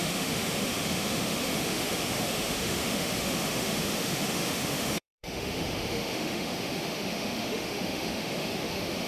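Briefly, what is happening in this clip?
Steady rushing of water spilling over a weir on a full irrigation canal, heard in several short clips separated by brief silent cuts.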